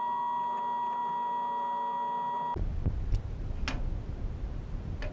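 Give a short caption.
Bandsaw running with a steady high whine while a walnut-and-ash block is fed to the blade.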